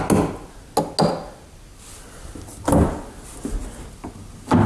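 Small tack hammer knocking on rusted lower fender sheet metal, breaking loose the rotted steel: two quick strikes at the start, two more about a second in, then single hits about three seconds in and near the end.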